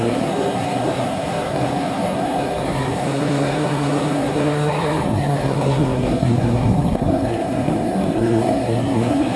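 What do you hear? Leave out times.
Small-block V8 of a supermodified race car heard from the open cockpit, run hard around an oval.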